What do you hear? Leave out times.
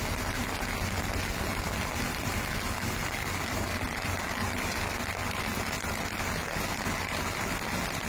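Rain falling on a lake's surface: a steady, even patter of many small drops.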